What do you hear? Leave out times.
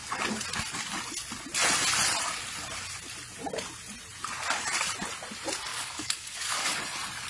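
Water poured from a bucket into a tub where a baby elephant stands, splashing and sloshing.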